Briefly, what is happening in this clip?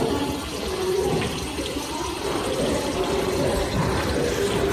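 Water running steadily from a kitchen tap.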